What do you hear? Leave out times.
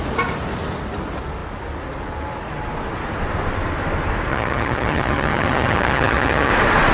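A car driving up.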